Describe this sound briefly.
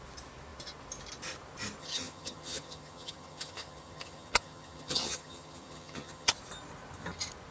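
Metal-on-metal handling: clicks, clinks and scraping rubs as pins and corner clamps come off a welded aluminium cube frame and the frame is worked loose from its aluminium jig plate. Scattered clicks throughout.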